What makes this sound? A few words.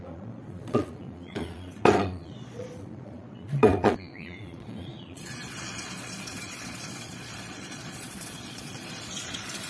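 frying food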